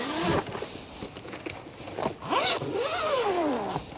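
Zipper on the padded carrying case of a Renogy 400W solar suitcase being pulled open around its edge, in a few long strokes whose pitch rises and falls.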